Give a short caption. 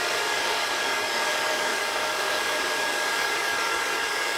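Makita corded electric chainsaw running at a steady high whine while cutting through a 5x10 cm timber.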